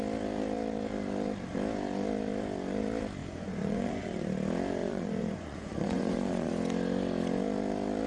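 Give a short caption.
Honda CRF150R dirt bike's single-cylinder four-stroke engine heard up close from the rider's helmet, revving up and easing off again and again while riding.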